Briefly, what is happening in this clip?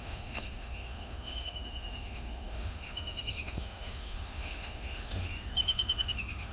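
Steady high-pitched insect chorus.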